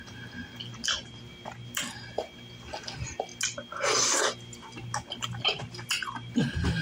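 Close-miked chewing of boiled chitterlings (pork intestines): soft wet mouth clicks and smacks, with one longer, louder sound about four seconds in as a long piece goes into the mouth.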